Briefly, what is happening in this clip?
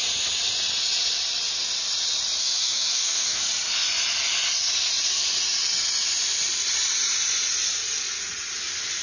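Steady steam hiss from the open cylinder drain cocks of steam locomotive R766, a Victorian Railways R class, as it moves slowly along the track.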